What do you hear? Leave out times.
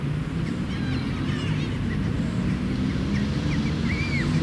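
Steady low hum and rumble, like distant engine noise.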